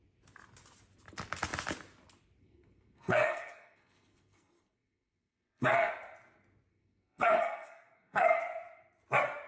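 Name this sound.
dog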